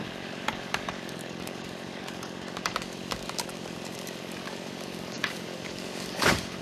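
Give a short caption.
Chainsaw started and run in several bursts, its engine pitch rising and falling as it revs and cuts into a standing tree's trunk.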